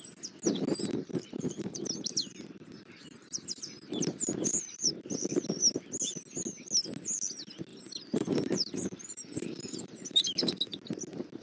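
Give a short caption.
Small birds chirping and twittering in many quick, high calls, over a low, uneven rustling that swells and fades in waves.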